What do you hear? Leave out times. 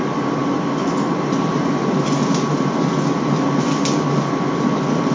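Steady machine hum and hiss with a thin, constant high tone, like a running kitchen appliance or fan.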